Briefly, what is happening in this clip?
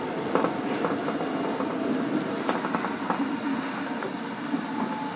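Osaka subway train running on the Tanimachi Line, with wheels clicking over the rails over a steady rumble.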